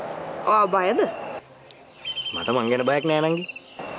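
Insects trilling steadily in the background under two short stretches of talk, one about a second in and a longer one in the second half.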